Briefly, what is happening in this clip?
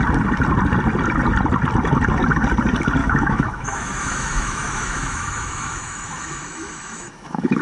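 A scuba diver breathing through a regulator underwater, heard through a camera housing.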